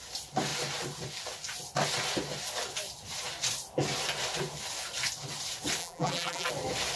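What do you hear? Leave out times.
Hands kneading a raw ground-beef köfte mixture in a plastic basin: faint, irregular soft sounds.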